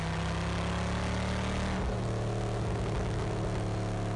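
Superlite SLC's LS3 V8 engine and exhaust running steadily while the car is under way, over road and tyre noise. About two seconds in the engine note drops abruptly to a lower pitch and holds there.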